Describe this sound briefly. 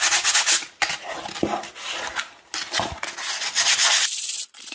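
Hand scraping and rubbing on the plastic cylinder cooling shroud of a Honda Dio scooter, smoothing its surface with a thin metal tool. A few faint handling knocks come first.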